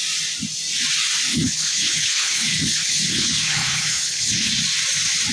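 Dosa batter hissing steadily on a hot iron tawa while the back of a steel ladle spreads it in circles, with a low, uneven rubbing of the ladle against the griddle.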